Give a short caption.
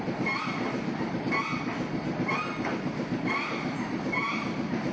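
Heavy machinery running at a concrete pour.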